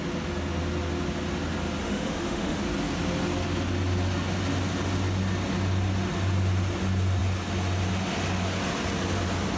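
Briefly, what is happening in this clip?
Class 175 diesel multiple unit running with a steady low engine drone.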